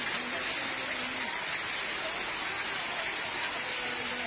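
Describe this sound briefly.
Heavy storm rain driven by wind, a loud, steady hiss, with faint voices beneath it.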